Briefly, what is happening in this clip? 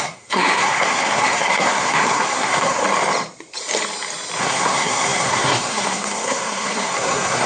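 Electric blender motor running, beating an egg-white and oat-flake omelette batter.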